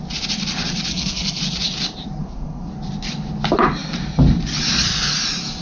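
Gloved hands rubbing and scrubbing a rusty metal tool part for about two seconds, then two short knocks as metal parts are set down on the cloth-covered workbench, followed near the end by a steady hiss lasting about a second.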